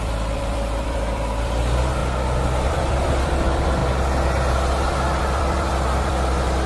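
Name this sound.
motor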